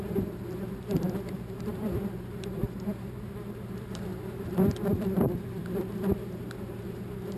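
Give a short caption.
Wasps buzzing close around a GoPro camera in a steady drone.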